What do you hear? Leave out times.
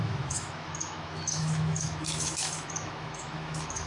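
GAN 3x3 speed cube being turned rapidly by hand during a timed solve: a fast, irregular run of plastic clicks and clacks, over a low steady hum.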